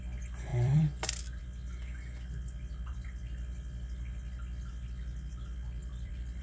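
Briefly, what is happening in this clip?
A few faint, sharp clicks of a small metal pick against a brass lock core as its pins and springs are examined.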